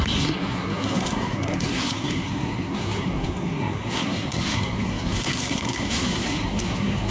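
A single sharp knock about a third of half a second in, then a steady low hum of the store's refrigerated display cases, with light crinkling of plastic packaging now and then.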